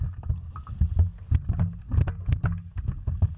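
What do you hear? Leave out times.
A small sailing dinghy under way in choppy water: water slapping and splashing against the hull in irregular bursts, with wind rumbling on the microphone.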